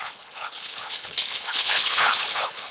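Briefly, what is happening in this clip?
Springer spaniel panting quickly as it runs, with its paws hitting the ground.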